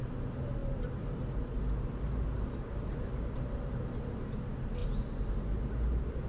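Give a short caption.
Steady low outdoor rumble, the loudest sound throughout, with faint short high bird chirps scattered through it.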